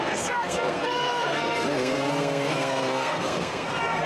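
Motoball motorcycle engines revving as the riders chase the ball, their pitch rising and falling. About two seconds in, one engine climbs in pitch and then holds steady for just over a second.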